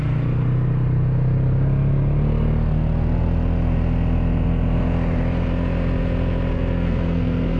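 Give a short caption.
A motor vehicle's engine running continuously under way.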